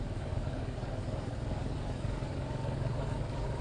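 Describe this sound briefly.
Motor scooter engine running steadily while being ridden, heard from the rider's seat.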